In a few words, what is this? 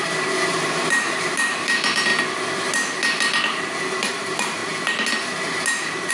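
hammer on anvil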